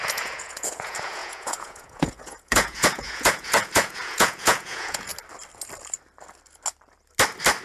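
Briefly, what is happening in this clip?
Revolver shots fired in rapid strings of several at a time. Short gaps between the strings are where the cylinder is reloaded.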